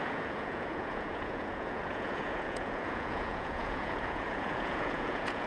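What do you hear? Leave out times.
Fast mountain river, the Poudre, rushing through rapids over rocks: a steady, even whitewater rush.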